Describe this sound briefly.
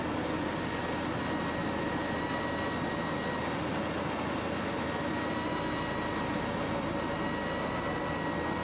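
Cessna 180 floatplane's six-cylinder piston engine and propeller running steadily, heard from inside the cabin as a constant drone with steady tones over rushing noise.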